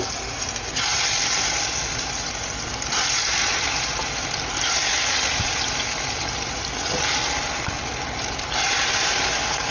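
Battered shrimp deep-frying in hot oil: a steady sizzling hiss that swells louder about every two seconds as more shrimp go into the oil.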